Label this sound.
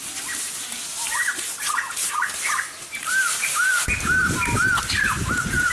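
animal calls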